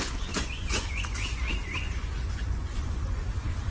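A bird calling a quick run of about six short, repeated chirps, each sliding down in pitch, over a steady low outdoor rumble. A few crisp crunches of footsteps on gravel come just before the chirps.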